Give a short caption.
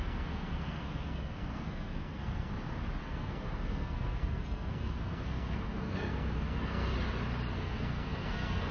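Road traffic: cars, motor scooters and trucks passing over a steady low rumble.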